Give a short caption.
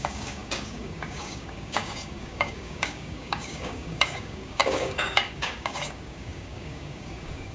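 Kitchen utensils clinking and tapping against a plastic mixing bowl and a wooden cutting board as kimchi seasoning paste and scallions are added to napa cabbage.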